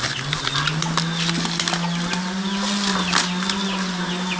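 Plastic bag crinkling as plucked pigeon carcasses are tipped into a metal pan, with a few sharp clicks. A low steady hum of unclear source runs under it, and birds chirp in the background.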